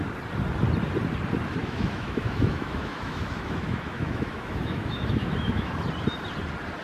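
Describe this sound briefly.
Wind buffeting the microphone in gusts, with a low rumble that swells several times over a steady engine drone from the ship and tugs.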